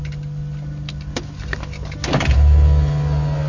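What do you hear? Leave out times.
Scattered small clicks and taps as the head unit's buttons are pressed.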